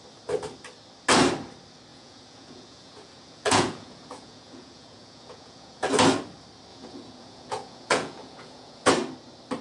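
Hand-pressed plastic vegetable chopper with a quarter-inch dicing grid, its lid pushed down to force potatoes through the blades: four loud chops about two and a half seconds apart, with lighter plastic clicks in between.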